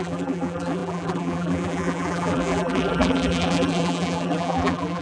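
Road traffic noise from the street, with a car passing close by and swelling to its loudest about three to four seconds in before fading.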